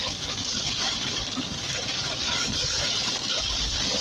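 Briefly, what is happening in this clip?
Heavy rain pattering on a moving car's windshield and roof, heard from inside the cabin as a dense crackle of drops, with a low road rumble underneath.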